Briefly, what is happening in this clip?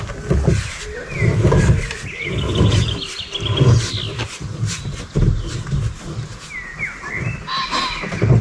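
Irregular low thumps and knocks of a canoe hull being shifted and slid off a car's roof rack, mixed with footsteps.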